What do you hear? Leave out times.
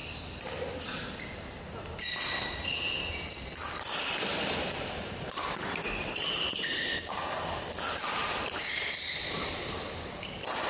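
Badminton rally: court shoes squeaking again and again on the sports floor, with a few sharp racket strikes on the shuttlecock.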